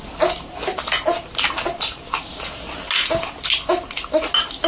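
Close-miked eating: two people chewing luchi and pea ghugni, with many short mouth smacks and clicks coming a few times a second and a sharper click about three seconds in.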